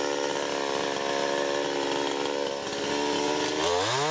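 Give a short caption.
Chainsaw engine running and revving up and down again and again, cutting into a fallen log.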